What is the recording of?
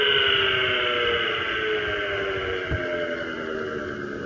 Sound effects > Objects / House appliances
hd-off
A broken hard disk spinning powered off.
electric-motor, machine, noise